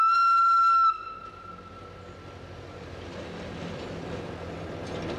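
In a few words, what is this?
train horn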